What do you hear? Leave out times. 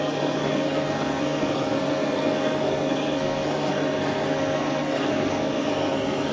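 Scharmann Heavycut 3.2 floor-type boring machine running: a steady mechanical hum and whine with several held tones.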